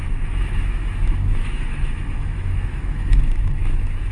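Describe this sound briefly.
Car driving slowly, its engine and tyres giving a steady low rumble, with wind noise on the microphone of a camera mounted outside the car.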